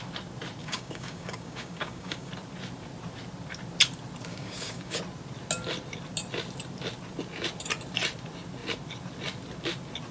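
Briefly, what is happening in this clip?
Close-up chewing and crunching of salad, with many sharp clicks of a fork against a glass bowl.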